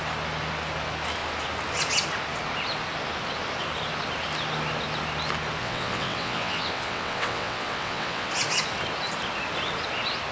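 Birds chirping now and then over a faint steady hiss of outdoor background noise, with a low hum that comes and goes and a couple of soft clicks.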